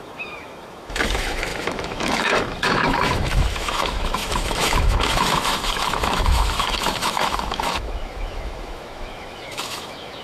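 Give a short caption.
A bird chirps in short, repeated calls.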